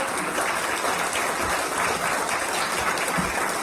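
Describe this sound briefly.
A large audience applauding steadily at the close of an orchestral performance.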